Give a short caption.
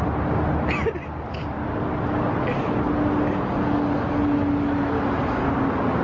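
Outdoor city traffic noise: a steady rush of road vehicles.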